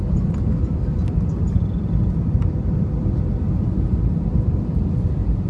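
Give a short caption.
Steady low rumble of engines and airflow inside the cabin of an Airbus A320 on approach with flaps extended, with a faint steady hum above it.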